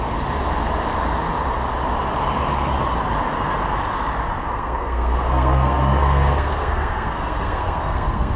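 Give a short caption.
Road traffic heard from a moving bicycle, with a steady low wind rumble on the microphone.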